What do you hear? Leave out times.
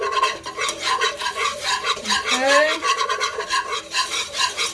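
A wire whisk beating a thick butter-and-flour roux in a nonstick pot, in fast, steady strokes that scrape across the bottom of the pot.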